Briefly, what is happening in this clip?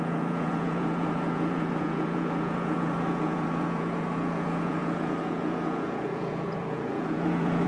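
Pressure washer running steadily.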